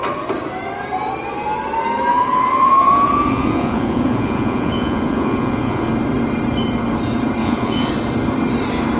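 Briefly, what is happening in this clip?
Haas TL-3B CNC lathe spindle spinning up.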